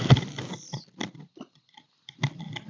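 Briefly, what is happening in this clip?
Close handling noise of fishing tackle.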